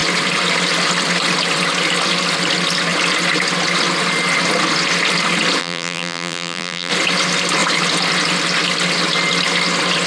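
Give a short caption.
Water trickling and splashing steadily down through the filter media into an aquarium sump, with scattered sharper drips.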